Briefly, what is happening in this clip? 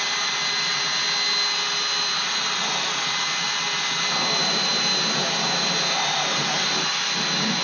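Electric air pump running steadily, blowing air into an inflatable swim ring.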